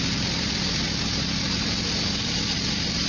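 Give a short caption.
Angle grinder fitted with a belt sander attachment running steadily, sanding carved wood, with an even motor whine and no pauses.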